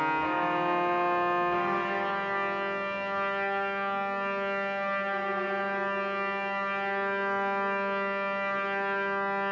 Miðbær, Reykjavik, Iceland - Tuning of church organ
Accidental microtonal composition